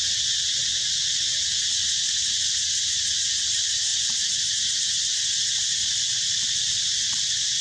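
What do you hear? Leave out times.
Steady chorus of insects: a continuous high-pitched buzz that holds the same level throughout, over a faint low rumble.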